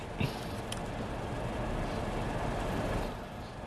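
Steady room noise, a low even hum and hiss, with two faint short clicks about half a second and a second in.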